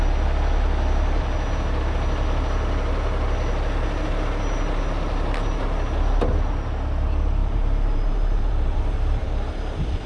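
Heavy rotator tow truck's diesel engine running steadily, a low rumble, with two faint clicks a little past midway.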